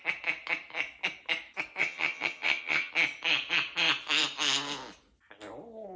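An African grey parrot imitating a human laugh: a rapid run of 'ha-ha-ha' notes, about four a second, for some five seconds, the last ones running together, then a rising 'hello' right at the end.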